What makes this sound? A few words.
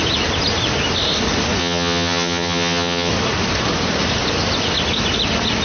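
bird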